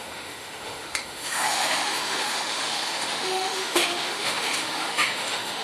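Bottle-gourd and rice-flour fritters deep-frying in hot oil in a kadai: a steady sizzle that grows suddenly louder about one and a half seconds in, with a couple of light clicks.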